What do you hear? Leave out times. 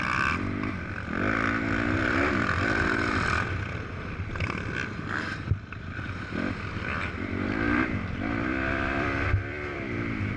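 Honda CRF250R's single-cylinder four-stroke engine revving up and dropping back again and again as the rider accelerates and shifts gears, heard from the rider's helmet camera. Sharp knocks come through often over the bumps.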